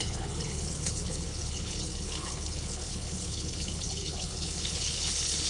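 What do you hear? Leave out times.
Dried salted fish (dalagang bukid) frying in hot oil in a wok.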